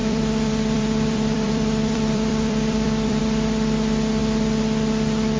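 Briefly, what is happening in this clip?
Steady, unchanging hum: a low tone with a stack of evenly spaced overtones over constant hiss, with no rise or fall as the aircraft pass. This is noise on the film's soundtrack, not the aircraft's engines.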